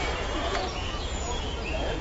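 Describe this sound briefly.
Small birds chirping and whistling in short, scattered calls over a steady low outdoor rumble of wind and river.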